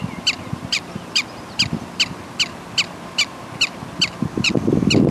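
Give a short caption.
Black-tailed prairie dog barking.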